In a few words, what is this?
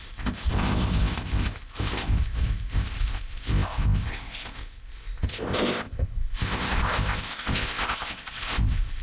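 cracking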